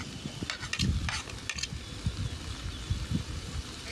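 A pan of pork curry with corn and potatoes sizzling on a small portable stove, with several sharp clinks and knocks as vegetables from a plate go into the pan. It cuts off suddenly about three and a half seconds in.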